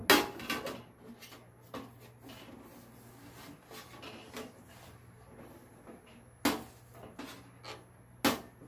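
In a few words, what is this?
dishes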